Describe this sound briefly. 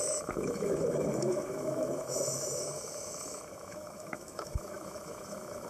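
Scuba diver breathing through a regulator underwater: hissing inhalations alternate with gurgling rushes of exhaled bubbles.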